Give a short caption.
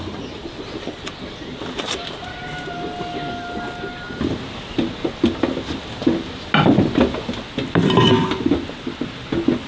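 Scattered knocks and clinks of cookware being handled.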